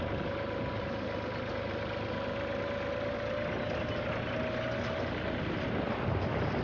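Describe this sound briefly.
Farm tractor's diesel engine running steadily as the tractor drives.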